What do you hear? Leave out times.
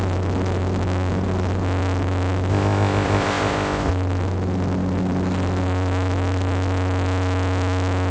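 Saab 340A's General Electric CT7 turboprop engines at takeoff power, heard from inside the cabin: a loud, steady propeller drone with a strong low hum and rushing noise as the aircraft lifts off and climbs.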